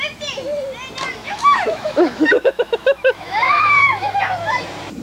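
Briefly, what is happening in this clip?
Young children's voices calling and squealing during play.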